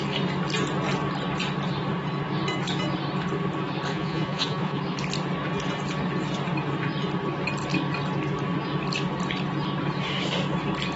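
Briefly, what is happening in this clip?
Fingers mixing and scooping rice and curry on china plates: soft, scattered small clicks and squishes over a steady low hum.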